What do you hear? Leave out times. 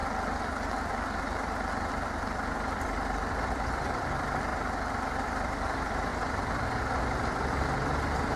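Tractor engine idling steadily, a continuous low rumble.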